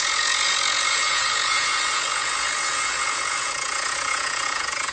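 Spinner-wheel app on a phone ticking rapidly as the wheel spins, the ticks spacing out and stopping at the end as the wheel comes to rest.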